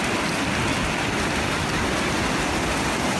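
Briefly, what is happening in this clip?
Steady wash of small waves breaking and running up a sandy beach, with wind rumbling on the microphone.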